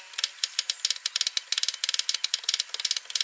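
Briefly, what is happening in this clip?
Knife whittling a bamboo stick.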